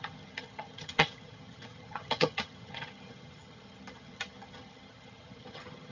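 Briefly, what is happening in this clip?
Sugar glider eating and moving about in a plastic tub: irregular sharp clicks and crunches.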